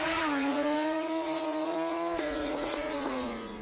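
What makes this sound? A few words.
motorcycle engine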